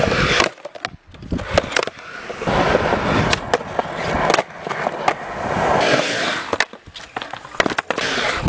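Skateboard on a concrete skatepark: polyurethane wheels rolling with a steady rumble, broken by several sharp clacks of the deck popping and landing. Partway through, the trucks scrape along a concrete ledge in a grind.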